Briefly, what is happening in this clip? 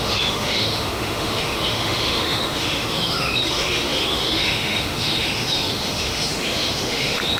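A dense chorus of small birds chirping continuously over a steady, low rush of wind, with a couple of sharp ticks.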